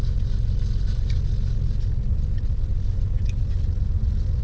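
Car engine idling, a steady low rumble heard from inside the cabin, with a couple of faint light clicks about one and three seconds in.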